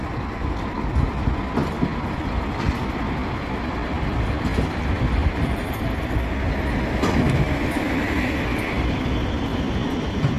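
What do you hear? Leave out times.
City street traffic noise with a steady low rumble, and a light-rail tram approaching on street tracks.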